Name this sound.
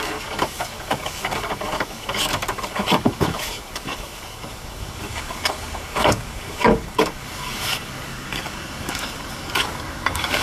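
plywood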